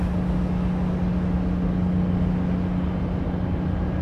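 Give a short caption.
Steady low engine drone: a constant, unchanging hum that holds at one pitch with no rise or fall.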